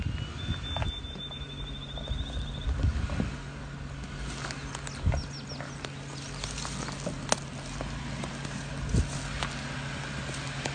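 Jeep Wrangler Rubicon engine running with a steady low hum as the vehicle crawls slowly over rock ledges, with scattered knocks and crunches of the tyres on stone.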